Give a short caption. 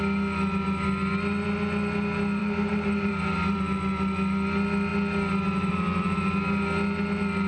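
DJI Phantom quadcopter's motors and propellers running in flight, picked up close by the GoPro mounted on the drone: a loud, steady hum whose pitch wavers slightly as the motors adjust their speed.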